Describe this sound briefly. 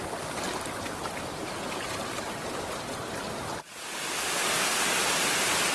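A mountain stream rushing over rocks and a small cascade, a steady splashing flow.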